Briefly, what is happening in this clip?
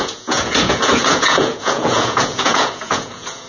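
A scuffle with a shovel.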